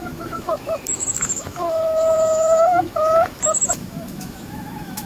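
A chicken calling: a few short notes, then one long held squawk of about a second with a short rising call after it.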